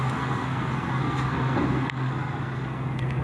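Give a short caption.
Claas Lexion 410 combine harvester working through a barley crop.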